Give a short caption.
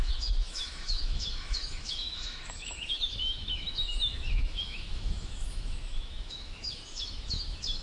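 Tropical forest sounds: birds chirping in short, repeated high calls.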